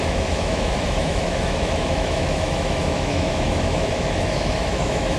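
Airport shuttle bus running, its steady engine and road rumble heard from inside the cabin; it cuts off suddenly near the end.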